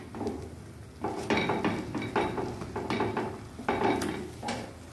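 Handling sounds in a frying pan: a series of short soft knocks and clatters as slices of bread are dipped and pressed into egg frying in the pan, with a faint sizzle beneath.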